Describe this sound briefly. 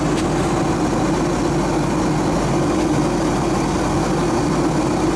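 Cabin noise of a Boeing 767-300ER airliner in flight, heard from a window seat just ahead of its GE CF6 turbofan engine: a steady low engine hum over a constant rushing hiss.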